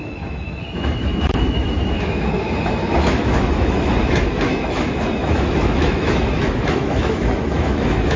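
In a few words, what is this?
subway train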